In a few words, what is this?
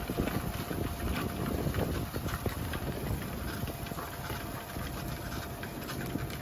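tractor engine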